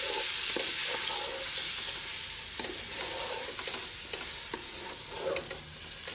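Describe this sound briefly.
Chicken thighs with chopped onion and garlic sizzling in oil in a pot while being sautéed, a wooden spatula stirring and scraping against the pot with scattered knocks.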